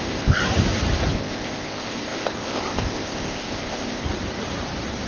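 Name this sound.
waterfall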